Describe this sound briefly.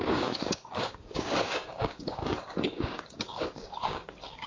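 Powdery freezer frost crunching close to the microphone as it is scooped with a metal spoon and bitten and chewed: a dense run of soft crunches broken by many sharp clicks.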